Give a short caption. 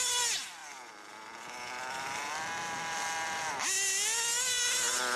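Small nitro two-stroke glow engine of an OFNA Violator 1/8 buggy, modified OS .30 VG, revving hard in repeated bursts. The pitch climbs on the throttle and drops off, and the sound falls quieter a few times between runs.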